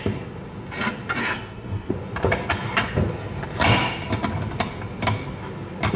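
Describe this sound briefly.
Irregular plastic clacks, knocks and scraping as a hand-crank vegetable spiralizer's plastic body and parts are handled, turned over and set down on a wooden table.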